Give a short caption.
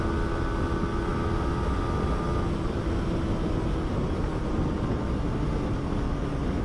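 Yamaha R15 V3 motorcycle's 155 cc single-cylinder engine running at highway speed in fourth gear. Its steady note is mostly buried under heavy wind rush over the microphone.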